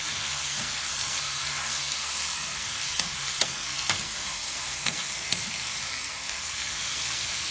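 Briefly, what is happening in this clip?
Chicken pieces sizzling in a hot frying pan, a steady hiss, with a wooden spatula knocking and scraping against the pan now and then as they are stirred.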